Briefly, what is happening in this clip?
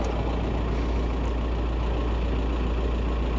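VW T5 Transporter's engine idling steadily, heard from inside the cab.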